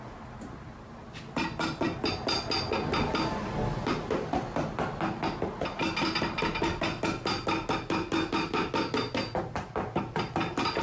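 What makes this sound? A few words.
boot sole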